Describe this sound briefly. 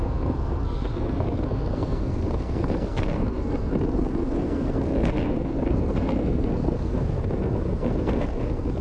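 Steady wind rush buffeting a GoPro action camera's microphone while riding a road bike at speed, with a few faint short knocks in the mix.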